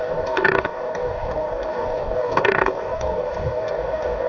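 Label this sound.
machine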